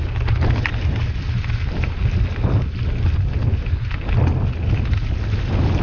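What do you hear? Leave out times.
Mountain bike rolling fast down a dirt forest trail: wind buffeting the microphone as a steady low rumble, with the tyres and bike rattling and clicking over the bumps.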